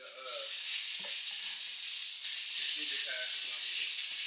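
Food frying in a hot pan: a steady sizzle that swells up within the first second and then holds.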